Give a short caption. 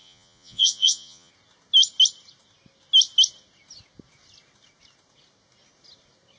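Male rain quail calling.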